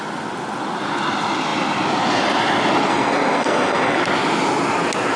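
A passing motor vehicle's rumble and tyre hiss swell to a peak about halfway through and then fade, with a few faint clicks near the end.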